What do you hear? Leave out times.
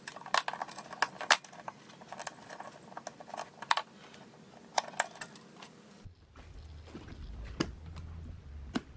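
Irregular small metal clicks, taps and rattles as hands unfasten and pull jacks and connectors from a rusty steel amplifier back panel.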